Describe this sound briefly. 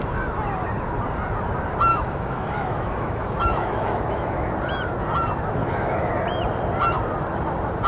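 Birds calling with short, repeated calls over a steady background rush.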